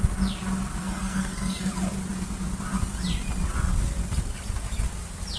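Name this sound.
bird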